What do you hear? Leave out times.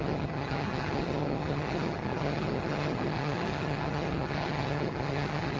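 Outboard motor of a MacGregor 26-X running steadily with a low hum, driving the boat at speed. Water rushes along the hull and wind buffets the microphone.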